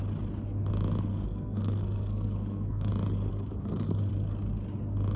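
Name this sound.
cat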